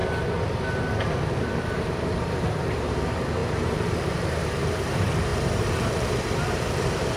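Heavy construction machinery running steadily at a track-reconstruction site, a dense engine rumble. A reversing alarm beeps three times in the first two seconds.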